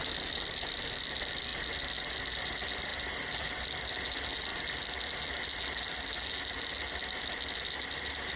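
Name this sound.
dragster engine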